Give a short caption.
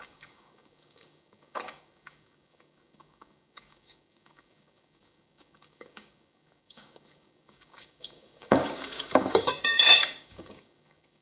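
Close-miked eating sounds.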